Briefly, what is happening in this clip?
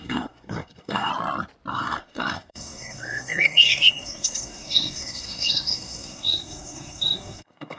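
Calls of several different animals in turn, as short separate recordings cut one after another.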